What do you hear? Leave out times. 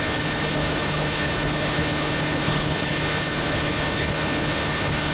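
Steady electrical hum with hiss underneath, unchanging throughout.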